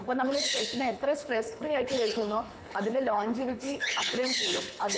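Caged parrot squawking loudly twice, a harsh call at the start and another about four seconds in, over a woman talking.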